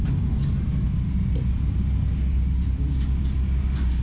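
Steady low rumble of passing road traffic, with a few light clinks of a ceramic soup spoon against a porcelain bowl.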